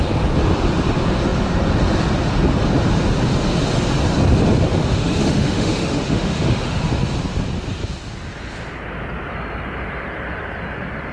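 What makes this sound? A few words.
jet engine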